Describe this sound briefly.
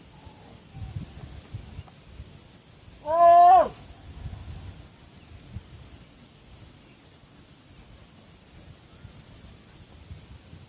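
Steady high-pitched insect chorus, a continuous fine trill.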